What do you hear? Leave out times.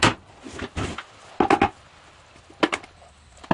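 Wooden boards and tools handled on a workbench: scattered knocks and clicks.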